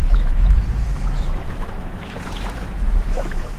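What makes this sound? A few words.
footsteps in water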